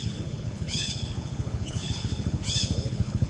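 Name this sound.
bird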